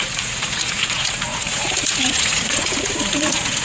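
Racing pigeons cooing: several low, rising-and-falling coos in the second half, with a few sharp clicks scattered through.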